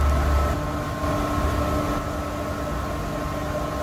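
Steady hum of running HVAC plant machinery: a low drone with several held tones over it, the drone deeper and stronger in the first second.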